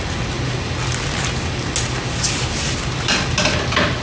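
Construction paper being handled as a new sheet is fetched: a few light rustles and clicks, mostly in the second half, over a steady low room hum.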